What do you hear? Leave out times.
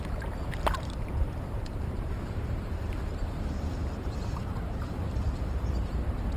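Riverside ambience with a low, steady rush of water.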